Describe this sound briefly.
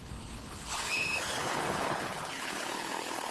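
DeWalt cordless impact driver driving fasteners through a metal Z-bar into a steel standing seam roof panel, in two long runs.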